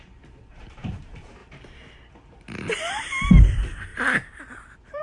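Rustling and a heavy thump about three and a half seconds in, as a cat jumps down among cushions on a carpeted floor, with a few short high squeaks around it and a brief pitched call near the end.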